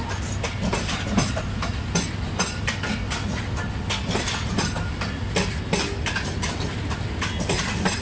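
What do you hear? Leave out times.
Karakoram Express passenger coaches rolling past on the tracks, their wheels clicking over rail joints in a quick, uneven run of clicks over a steady low rumble.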